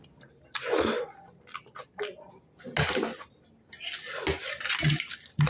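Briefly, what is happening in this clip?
Instant noodles being eaten close to the microphone: slurping and wet chewing in irregular bursts with short pauses, and a fork and spoon clinking and scraping on a steel plate.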